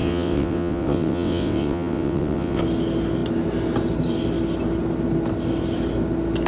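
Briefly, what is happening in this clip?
A straight razor being honed on a wet 1K whetstone with slurry: soft, repeated swishing strokes of steel rubbing over the stone.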